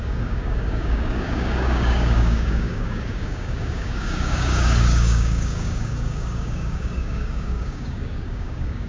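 City street traffic: engines running and vehicles passing, with two louder swells, about one and a half seconds in and again near the middle.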